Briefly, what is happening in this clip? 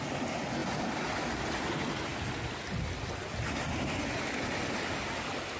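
Sea waves and wind.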